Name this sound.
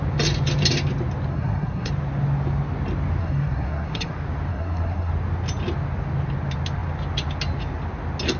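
hand tools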